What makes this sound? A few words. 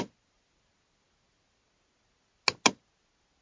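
mouse click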